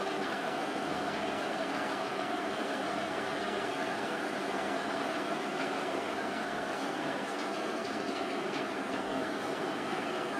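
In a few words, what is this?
motor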